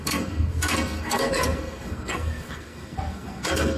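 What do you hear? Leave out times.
Spanner clicking and rattling in short bursts of sharp clicks as the nuts on the motor's threaded tension rod are turned, tensioning the sawmill's drive belts.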